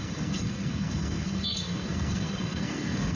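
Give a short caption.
Steady low outdoor rumble.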